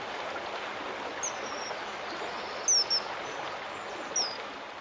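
Common kingfisher giving four short, shrill, high whistled calls, each dropping slightly in pitch, the loudest pair close together near the middle, over the steady rush of a stream.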